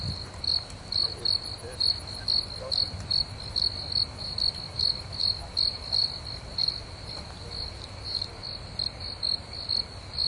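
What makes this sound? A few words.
cricket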